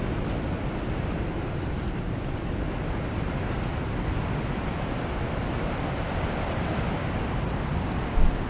during storm
the city, the country & me: march 7, 2013
Mecklenburg-Vorpommern, Deutschland, European Union